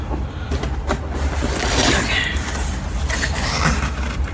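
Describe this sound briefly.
Cardboard subscription box being opened by hand: flaps lifted and folded back.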